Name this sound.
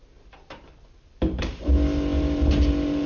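pressure washer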